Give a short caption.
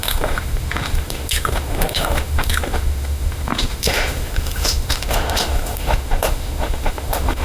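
Close-miked eating: chewing and wet mouth sounds with frequent crunchy bites, from fried puri dipped in spicy egg curry gravy. A steady low hum runs underneath.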